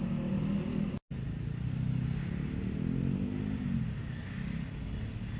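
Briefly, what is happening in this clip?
A motor vehicle engine running nearby.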